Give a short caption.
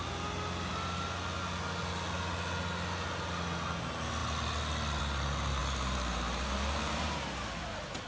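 Kubota M6040SU tractor's diesel engine running under load as it drives a rotary tiller through wet paddy mud.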